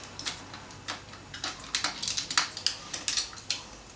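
Allen key clicking in the head of a handlebar clamp bolt as it is worked tight: a string of irregular, sharp metal ticks, the loudest near the end.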